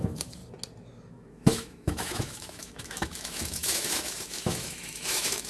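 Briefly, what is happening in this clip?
Plastic wrapping being pulled off a car amplifier and crumpled, a dense crinkling with many small clicks, after a few scattered knocks of the amp and its packaging being handled.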